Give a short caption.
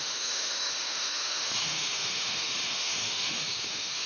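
Handheld angle grinder running with an abrasive disc pressed against the steel of an old axe head, a steady grinding hiss over the motor's hum as it takes the rust off down to bright metal.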